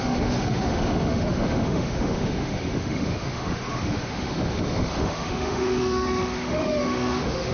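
Swinging-chair fairground ride in motion: a steady mechanical rumble with rushing noise, and a faint whine that slides down in pitch at the start and again near the end.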